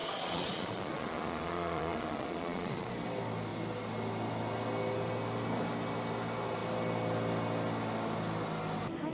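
Car engine starting, with a noisy burst lasting about a second as it catches, then running steadily at idle.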